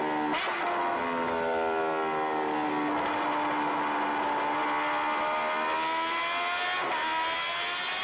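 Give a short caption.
Kawasaki Ninja H2's supercharged inline-four running hard on a rolling-road dynamometer.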